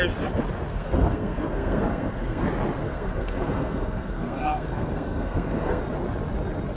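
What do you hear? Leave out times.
Wind buffeting the microphone of a handlebar-mounted action camera, with road and tyre noise from a bicycle riding along.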